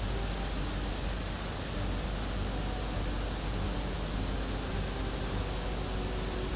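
Steady rushing of a waterfall in spate, swollen brown floodwater pouring over rock ledges into a river gorge, an even, unbroken wash of water noise.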